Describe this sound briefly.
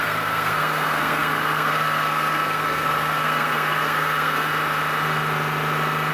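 Car engine held steady at about 3,000 rpm, heard from beneath the vehicle beside the exhaust pipe, during an exhaust backpressure test.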